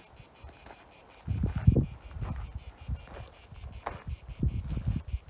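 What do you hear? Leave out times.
Insects chirping in a steady, fast-pulsing high trill.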